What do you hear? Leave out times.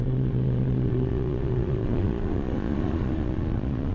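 Car engine at full throttle through a drag-strip pass, heard from inside the cabin.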